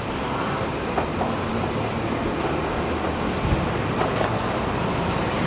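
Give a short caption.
Steady rushing hiss of steam escaping from a scholar-cake steamer pot.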